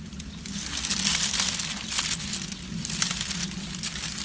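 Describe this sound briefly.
Thin plastic bag crinkling and leaves rustling and snapping as young leaves are picked by hand, in many small irregular crackles, over a low steady hum.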